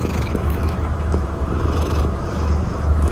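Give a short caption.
Domestic cat purring close up, a steady low purr that swells and eases with each breath.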